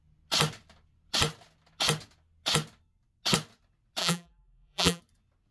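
Double Bell SR25 airsoft electric rifle (AEG) firing single shots in semi-auto through a chronograph during a velocity test string. Eight sharp shots come about three-quarters of a second apart, with a slightly longer pause before the last, and each has a brief ringing tail.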